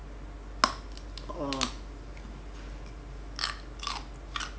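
A crisp bite into a small unripe green fruit about half a second in, then a brief falling 'mm' from the eater. Crunchy chewing strokes follow near the end.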